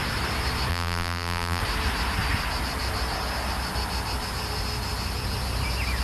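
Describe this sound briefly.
Insects singing in a fast, even pulsing rhythm on a hot summer day, with a steady low rumble underneath.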